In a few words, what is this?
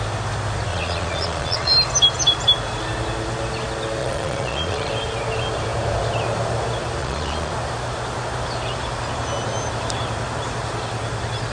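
birds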